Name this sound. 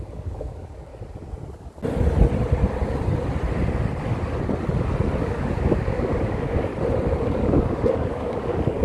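skateboard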